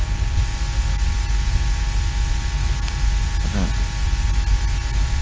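Steady room tone: a low rumble with a constant electrical hum and hiss, with a brief faint voice about three and a half seconds in.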